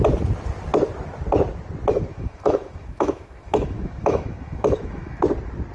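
Hatchet chopping into a fallen tree limb: about eleven sharp strikes in a steady rhythm, roughly two a second.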